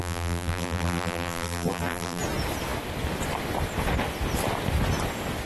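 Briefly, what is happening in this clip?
Footsteps of boots tramping along a wet, muddy track, a steady run of soft thumps, mixed with cloth rustling close to the microphone.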